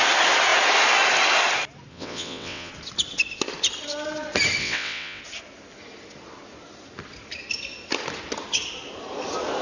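Arena crowd cheering and applauding, cut off abruptly about two seconds in. Then a quiet indoor tennis court: a ball bouncing a few times, a brief shout, and the knock of a serve, followed near the end by the racket strikes and ball bounces of a rally.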